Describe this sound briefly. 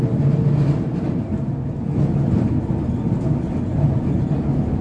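Gotha T57 tram running along its track, heard from inside the car: a steady rumble with a low motor hum and occasional clicks of the wheels on the rails.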